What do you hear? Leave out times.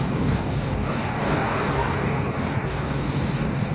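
Whiteboard being wiped clean: steady rubbing across its surface.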